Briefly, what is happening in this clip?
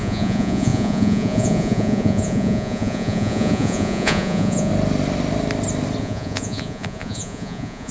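A motor vehicle passing by.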